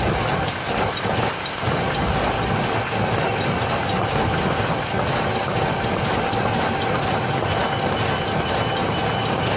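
Plastic courier-bag making machine running steadily: a constant machine hum under a fast, regular clicking as it cycles, cutting and stacking bags.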